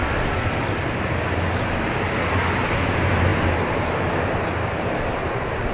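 Airliner engine noise: a steady, even rush that slowly fades.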